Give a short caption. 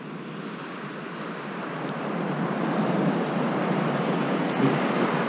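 Steady wash of surf and wind on the shore.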